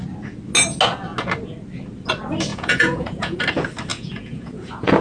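Metal hand tools clinking against the flywheel of a Honda Supra motorcycle engine: a few sharp metallic clinks at irregular intervals.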